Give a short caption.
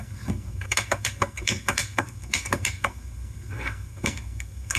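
Fingers tapping the plastic pads of a c-Loops loop sampler: irregular clicks, singly and in quick runs, over a steady low hum. Only the pads' own mechanical clicks are heard, with no loop playing back, as the unit is not working.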